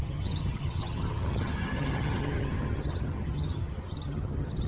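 A motor vehicle passes close by on the street, its low engine rumble and tyre noise swelling to a peak about two seconds in, then easing off. Small birds chirp repeatedly throughout.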